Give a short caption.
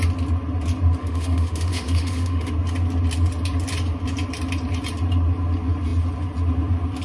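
Scattered scrapes and clicks of a spatula working egg in a small nonstick frying pan and of utensils at a bowl, over a steady low hum with fainter steady tones above it.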